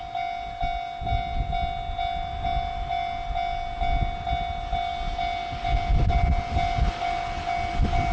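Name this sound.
crossing bell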